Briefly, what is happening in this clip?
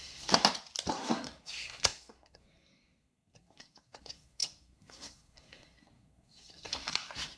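Thin polyethylene bags and paper packaging crinkling and rustling in the hands in irregular bursts.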